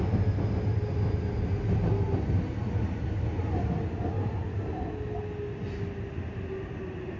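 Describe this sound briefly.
Yokohama Municipal Subway 3000R-series train heard from inside the car while slowing. The whine of its Mitsubishi IGBT-VVVF inverter and traction motors falls steadily in pitch, and the wheel and track rumble fades, as the train brakes for the next station.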